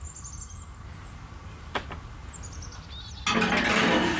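A metal baking pan slid onto an oven rack: a scraping, rattling burst of about a second that peaks near the end, with a low steady hum starting alongside it. Faint high chirps and a single click come before it.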